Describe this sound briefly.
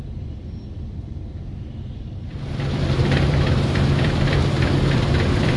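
Combine harvester running and cutting a cereal crop: a steady diesel engine hum under the hiss and rattle of the header and threshing drum.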